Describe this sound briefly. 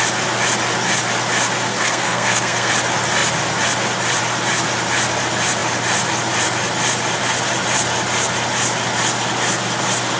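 Small single-cylinder Elderberry model mill engine running slowly and steadily.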